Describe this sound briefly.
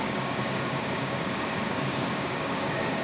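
Cooling fans of rack-mounted network switches and routers running, a steady whir with a few faint whining tones held over the hiss.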